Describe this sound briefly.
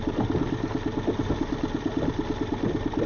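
Small outboard motor running steadily at low trolling speed, with a rapid, even pulsing beat.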